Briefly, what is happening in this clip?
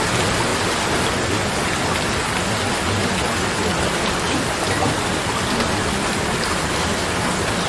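Rain falling steadily: an even, unbroken hiss of drops that stays level throughout.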